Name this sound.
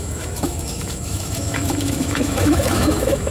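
can cannon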